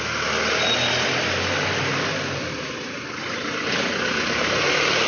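Street traffic: motor vehicle engines running close by over a steady wash of road noise.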